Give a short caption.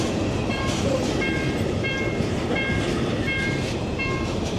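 Freight train wagons rolling past a level crossing: a steady noise of steel wheels on rail with clicks and clatter over the joints.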